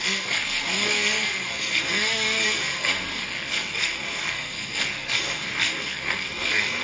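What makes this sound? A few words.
dirt bike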